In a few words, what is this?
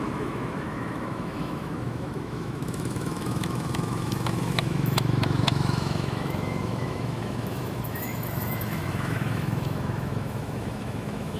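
traffic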